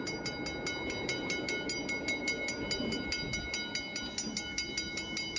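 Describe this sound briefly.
A rail vehicle running, with several steady high tones held throughout and a fast, even ticking.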